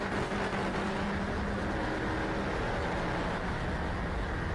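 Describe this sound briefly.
Onboard sound of a circuit race car at speed: its engine running steadily under load, buried in heavy wind and road noise.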